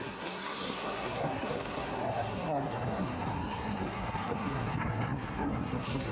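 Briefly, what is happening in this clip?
Wind rushing over a helmet-mounted camera with tyre noise from a Sur-Ron electric dirt bike riding over gravel.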